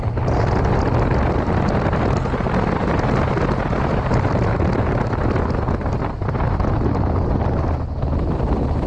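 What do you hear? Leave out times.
2006 Mini Cooper S on the move: a steady low engine and road rumble, with wind buffeting the microphone.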